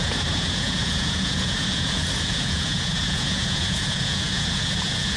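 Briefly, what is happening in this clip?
A steady chorus of forest insects: one constant high-pitched drone that does not change, over a low background rumble.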